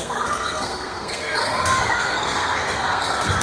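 Basketball bouncing on a hardwood gym floor during live play, with spectators' voices in the echoing gym.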